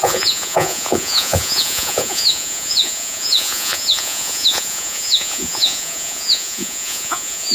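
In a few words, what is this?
rooster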